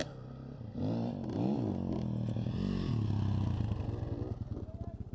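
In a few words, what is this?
dirt bike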